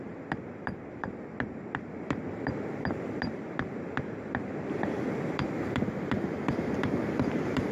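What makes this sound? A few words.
rock hammer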